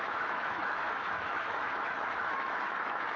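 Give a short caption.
Studio audience applauding steadily, heard on an old-time radio broadcast recording.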